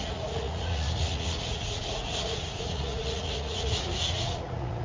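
320-grit wet-and-dry sandpaper on a hand sanding block, rubbed back and forth over a wet, primed car roof: a rasp stroke after stroke that stops about four and a half seconds in. This is wet sanding of primer and spray putty before the top coat.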